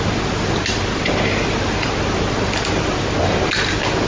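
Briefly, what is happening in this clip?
Vegetable peeler scraping the rind off chunks of butternut squash: faint, short scrapes with a few sharp clicks spread through.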